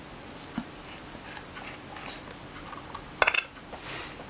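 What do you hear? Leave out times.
A small screwdriver turning out the screws of a Mamiya Family SLR's metal bottom plate: faint scattered ticks and scrapes.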